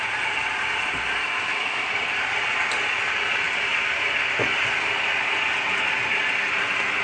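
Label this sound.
model train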